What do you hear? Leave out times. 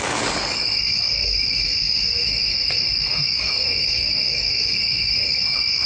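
Night chorus of crickets and other insects trilling steadily.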